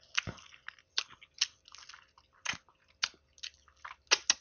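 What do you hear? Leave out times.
Close-up eating sounds of crispy Popeyes fried chicken: irregular sharp crunches of the breading and chewing, with short pauses between bites and a few brief louder breathy swishes.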